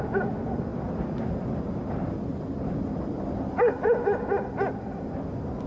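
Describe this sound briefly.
Film soundtrack under a dialogue-free night scene: a low steady hum, with short pitched tones sounding singly or in quick runs of three or four, about a dozen in all.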